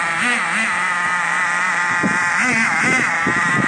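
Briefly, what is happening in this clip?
A racing engine running at high, steady revs.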